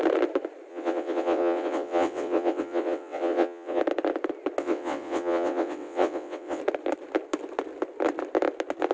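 Fireworks crackling and popping: a dense, unbroken run of sharp cracks, many a second.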